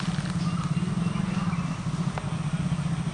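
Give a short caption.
A motor vehicle's engine idling steadily, a low even throb.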